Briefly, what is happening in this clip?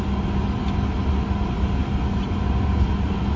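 Steady cabin drone of a parked Boeing 737-800: air-conditioning and onboard power hum, with a constant low note over a rumble.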